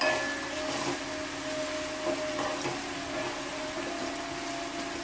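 Chopped onions frying in oil in an aluminium pot, stirred with a wooden spoon, under a steady background hum. A sharp knock of the spoon against the pot comes right at the start.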